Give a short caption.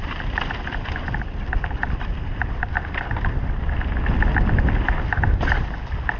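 Wind buffeting the microphone and mountain-bike tyres rolling over a loose dirt trail on a downhill run. Frequent clatters from the bike rattling over bumps and stones run through it.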